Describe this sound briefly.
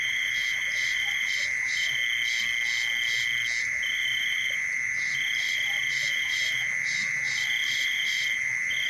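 A dense mix of mole cricket, field cricket and giant water bug calls.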